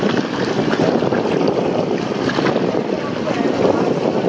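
Wind buffeting the microphone over choppy water lapping and splashing, a steady rough noise with no engine or voice standing out.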